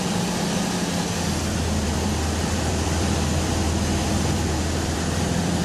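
Engine and propeller of a single-engine light aircraft running in flight, heard from inside the cockpit as a loud, steady drone. Its low hum drops in pitch about a second in and rises back near the end.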